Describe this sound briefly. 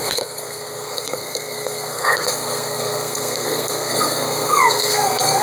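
Puppy whimpering.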